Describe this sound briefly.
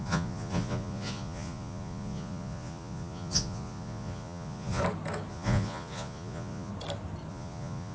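Small plastic Lego bricks being handled and pressed together: faint, scattered clicks.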